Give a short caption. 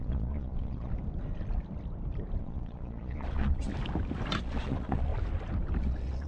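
Water sloshing and lapping against a kayak's hull over a steady low wind rumble on the microphone.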